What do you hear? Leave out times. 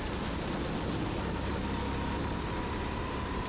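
Sodi GT5R rental kart's 270 cc, 9 hp engine running hard under the seat, its pitch slowly rising and falling as the kart speeds up and slows through corners, over a steady rush of noise.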